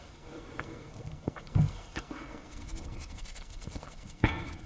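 A couple of low tabletop thumps, then from about halfway fingers brushing and scratching over a furry microphone windscreen as a dense, crisp crackling, with one more soft thump near the end.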